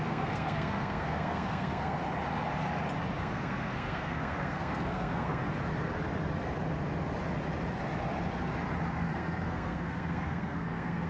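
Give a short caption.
A steady low mechanical hum under an even rushing noise, holding at one level throughout.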